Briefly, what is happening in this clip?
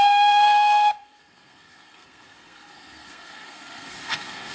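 Steam locomotive No. 9351 hissing steam.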